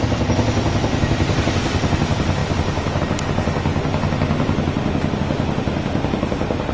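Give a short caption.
CH-47 Chinook tandem-rotor helicopter taking off and climbing away, its twin rotors beating steadily.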